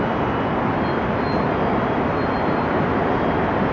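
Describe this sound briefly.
Steady din of heavy freeway traffic.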